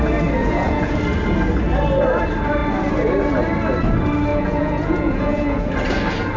:jaramanah: :iraqi falafel joint: - twentytwo
Syria, 14 October 2008